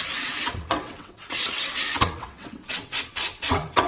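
Raw pumpkin being slid over a mandoline slicer's blade, each stroke a rasping scrape as a thin slice comes off. Two long strokes first, then quicker, shorter strokes, about three or four a second, from about halfway.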